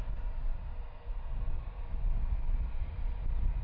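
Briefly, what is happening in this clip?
Airbus A320-232's IAE V2500 turbofan engines on landing approach, a steady rushing jet noise with faint steady whining tones. Heavy, gusting wind rumble on the microphone runs under it.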